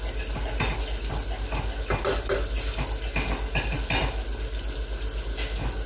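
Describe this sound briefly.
Plantain turnovers deep-frying in a small pan of hot oil, a steady sizzle, with a few sharp clinks of a wire spider strainer against the pan.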